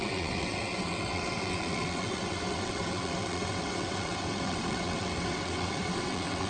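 Pink noise test signal played through a small Sony three-way bookshelf speaker: a steady, even hiss across the whole range. It is a calibrated measurement signal, set to 85 dB at one meter, used to measure how the speaker's level falls off at the listening seats.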